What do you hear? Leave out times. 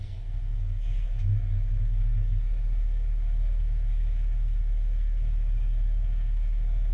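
Fire engine driving at highway speed, heard from inside the cab.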